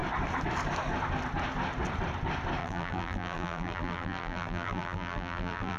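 A steam train, hauled by locomotive 3801, passing close by out of sight, with a steady, fast, even clatter and a hiss.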